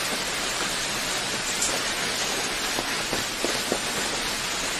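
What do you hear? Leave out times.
Steady rain falling: an even hiss with single drops ticking sharply here and there.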